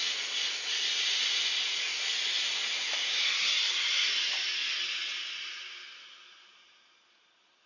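Steam from a steam iron hissing steadily as a wool collar seam is pressed, then fading away over the last few seconds as the clapper is held down on the seam.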